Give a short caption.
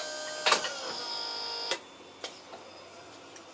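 Electric hydraulic scissor lift's pump motor whining steadily as it raises a small car, with a couple of sharp clicks along the way.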